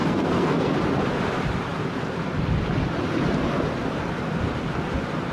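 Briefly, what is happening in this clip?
Steady rush of sea waves along the hull of a sailing yacht underway, with wind buffeting the microphone.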